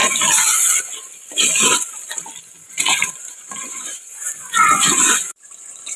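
Wooden spatula scraping and stirring chicken pieces in masala around an earthen clay handi pot, in about five separate strokes spread unevenly, as the chicken is dry-fried (bhuna).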